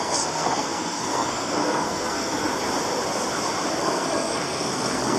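Distant fighter jets' rushing roar, with a passing freight train underneath, swelling louder near the end.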